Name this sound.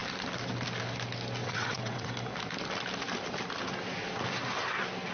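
plastic bag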